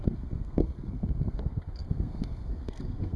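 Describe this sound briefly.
Wind buffeting the microphone in uneven gusts, over choppy water slapping against a kayak's hull.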